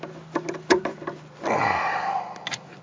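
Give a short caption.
Scattered clicks and knocks of tools being handled.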